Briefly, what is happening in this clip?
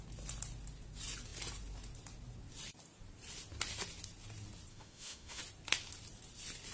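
Slime being stretched, folded and squeezed by hand, giving irregular sticky clicks and crackles.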